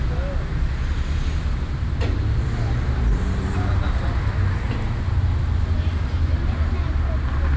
in the Park, Mother and child, Zoom H4n+ + Soundman OKM II
New Taipei City, Taiwan, 28 June 2012, ~16:00